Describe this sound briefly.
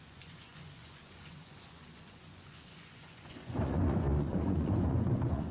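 Steady rain.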